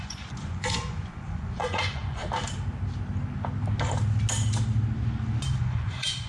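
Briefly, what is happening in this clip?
Parts of a portable hammock stand being handled and fitted together: a long run of sharp, irregular clanks and clicks with some creaking.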